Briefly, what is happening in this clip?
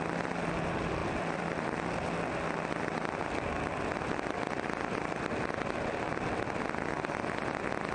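O.S. .40 glow engine of a Calmato Sport 40 RC plane running steadily in flight, with heavy wind rush over the onboard camera.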